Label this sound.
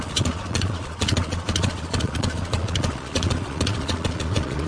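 motorcycle engine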